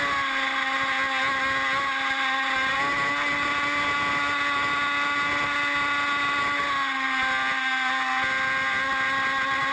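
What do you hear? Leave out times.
Small two-stroke gas engine of an R42 radio-controlled boat, heard from on board.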